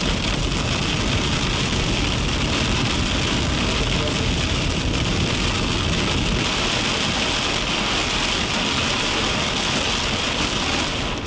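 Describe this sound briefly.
Rain pelting a moving vehicle's windshield and body, mixed with tyre hiss on a soaked highway.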